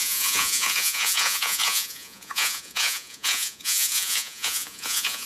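Salt shaker shaken over a pot of sauce, the salt rattling inside with a crisp shake about two or three times a second.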